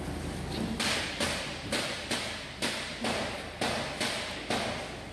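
A rapid, even series of sharp knocks, about ten at roughly two a second, each echoing briefly, over a steady background hum.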